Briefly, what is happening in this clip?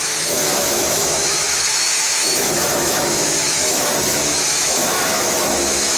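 A hammer drill chiselling a groove for pipes into a gypsum-panel wall.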